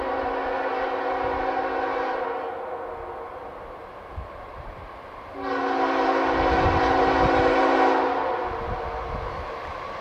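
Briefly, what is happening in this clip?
Freight locomotive air horn sounding four blasts, long, long, short, long: the grade-crossing warning.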